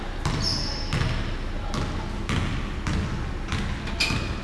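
A basketball dribbled on a hardwood gym floor, about six irregular bounces. There are brief sneaker squeaks on the floor about half a second in and again near the end.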